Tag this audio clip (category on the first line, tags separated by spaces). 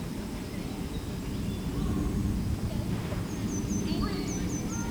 Soundscapes > Nature
natural-soundscape field-recording artistic-intervention weather-data data-to-sound nature modified-soundscape Dendrophone alice-holt-forest soundscape sound-installation phenological-recording raspberry-pi